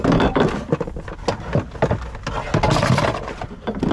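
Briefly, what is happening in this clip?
Tools and storage cases being handled and shifted about on van racking: a run of irregular knocks and clatters.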